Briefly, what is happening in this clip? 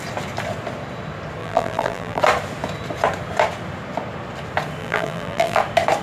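A spoon stirring curd in a plastic mixing bowl, giving irregular sharp clicks and taps as it knocks and scrapes against the bowl.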